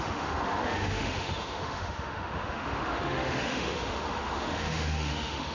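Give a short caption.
Porsche 992 Carrera 4S's twin-turbo flat-six running and pulling away, mixed with traffic on a wet road: several cars swish past, their tyre hiss on the wet surface rising and falling, over a steady low rumble.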